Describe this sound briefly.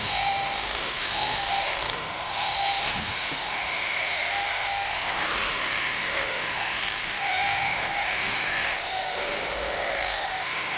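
Handheld electric sheep-shearing clipper running steadily, buzzing as it cuts through a sheep's fleece.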